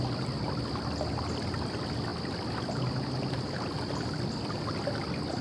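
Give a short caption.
Steady background hiss with a faint, constant high-pitched whine; no distinct handling or tool sounds.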